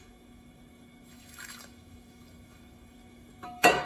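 Water poured softly into dry matzo meal in a glass mixing bowl, about one and a half seconds in. Near the end comes a short, loud scrape of a silicone spatula stirring the wet mixture against the glass.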